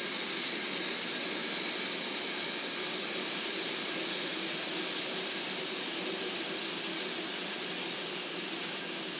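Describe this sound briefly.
Freight train of truck semitrailers on pocket wagons rolling past, a steady rumble and clatter of wheels on the rails, loudest early on the pass.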